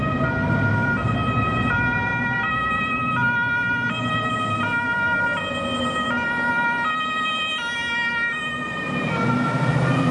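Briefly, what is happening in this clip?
A Rosenbauer Panther 8x8 airport crash tender's diesel engines running steadily.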